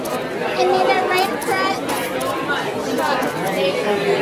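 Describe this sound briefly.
Chatter of many people talking at once, a steady murmur of overlapping voices with scattered faint clicks.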